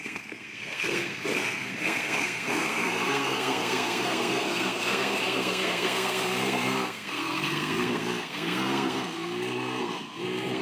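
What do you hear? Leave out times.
Sport ATV engine running with several quick rev blips.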